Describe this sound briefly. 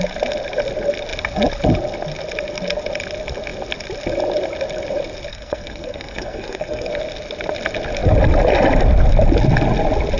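Underwater water noise heard through a GoPro's waterproof housing: muffled sloshing and surge of moving sea water.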